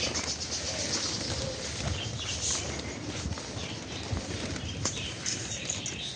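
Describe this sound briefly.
A flock of pigeons flapping and fluttering their wings as they gather to feed on scattered grain, a busy, continuous rustle of wingbeats.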